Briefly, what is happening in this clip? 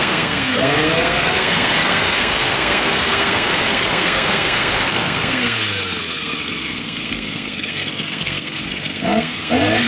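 Freshly rebuilt Honda UMK40 two-stroke brush cutter engine running, revved up and held at high speed.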